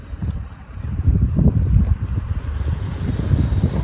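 Wind buffeting the microphone in uneven gusts, with a small minivan driving past on the road; its tyre and engine noise builds over the second half.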